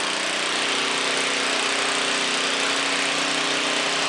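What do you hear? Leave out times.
Small single-cylinder-class garden tractor engine running steadily under load while it drags a stoneboat sled slowly across dirt, holding an even pitch without revving.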